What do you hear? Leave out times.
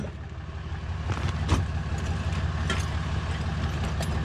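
Truck engine idling steadily, with a few sharp metal clanks and knocks from tow gear being handled.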